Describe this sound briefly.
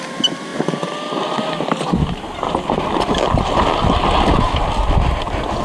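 Sherco 125 enduro motorcycle engine running under light throttle, its pitch rising slowly, while the bike clatters over rocks.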